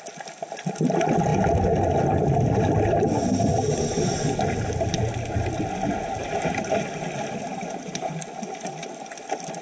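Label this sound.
water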